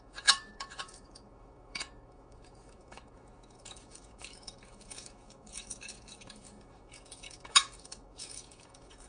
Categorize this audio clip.
Sound effects > Objects / House appliances